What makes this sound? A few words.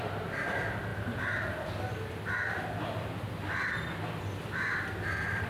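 bird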